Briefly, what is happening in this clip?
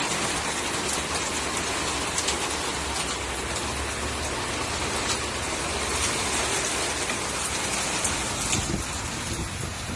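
Heavy hailstorm downpour: a loud, steady hiss of rain with many scattered sharp ticks of hailstones striking hard surfaces.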